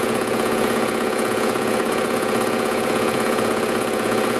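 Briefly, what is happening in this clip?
Junkers transverse vibration test machine running steadily, shaking bolted wheel nuts sideways. It makes an even, loud mechanical drone with several steady tones.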